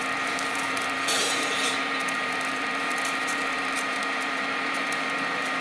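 Dried red chillies frying in hot mustard oil, a faint sizzle with fine crackles and a slightly louder crackle about a second in, over the steady electric hum and whine of an induction cooktop.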